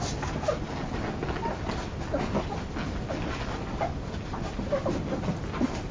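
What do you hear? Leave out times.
Three-week-old Golden Retriever puppies suckling from their mother: faint smacking and shuffling made of many small clicks.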